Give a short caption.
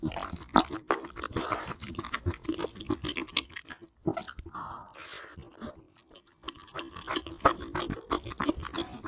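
A person chewing and crunching a mouthful of creamy noodles with a crispy topping, in close mouth sounds broken by a few short pauses between bites.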